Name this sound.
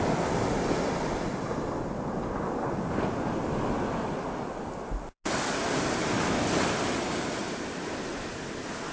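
ocean waves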